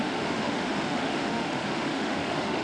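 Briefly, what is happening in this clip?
Brown floodwater of a large river rushing through rocky rapids, a steady, unbroken roar of white water.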